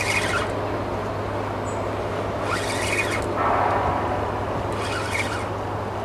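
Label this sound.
fishing reel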